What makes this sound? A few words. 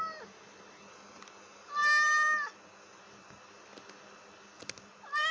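cat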